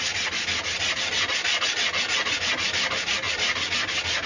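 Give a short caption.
Sandpaper on a hand sanding block scraping back and forth over a steel cleaver blade in quick, steady strokes.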